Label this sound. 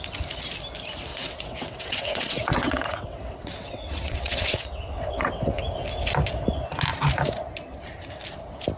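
coins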